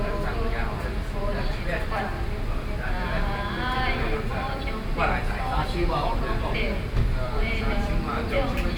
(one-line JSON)
{"title": "Ln., Sec., Zhongyang N. Rd., Beitou Dist. - Puja", "date": "2013-08-24 11:36:00", "description": "Puja, Sony PCM D50 + Soundman OKM II", "latitude": "25.14", "longitude": "121.49", "altitude": "17", "timezone": "Asia/Taipei"}